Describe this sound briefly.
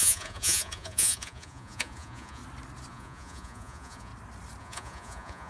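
Hand socket ratchet clicking in about seven quick strokes as a bolt is turned, followed later by a single sharp click.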